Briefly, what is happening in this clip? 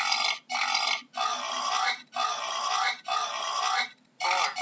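A boar grunting over and over.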